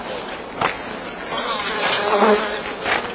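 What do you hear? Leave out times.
Flies buzzing around a corpse.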